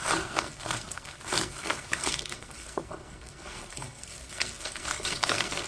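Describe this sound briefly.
Fillet knife cutting and scraping between a walleye fillet and its skin on a wooden cutting board, in irregular sawing strokes. The blade is not very sharp.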